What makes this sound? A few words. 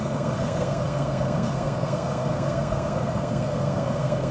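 boiling water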